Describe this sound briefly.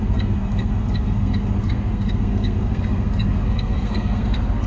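Semi truck heard from inside the cab while driving: a steady engine and road drone.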